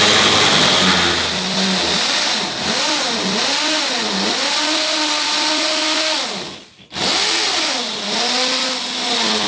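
Corded electric drill boring into a wall, its motor pitch wavering up and down as the bit bites. It runs for about seven seconds, stops briefly, then runs again for about three seconds and stops near the end.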